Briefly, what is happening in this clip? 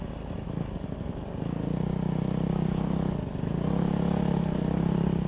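Dirt bike engine running under throttle while riding a dirt trail.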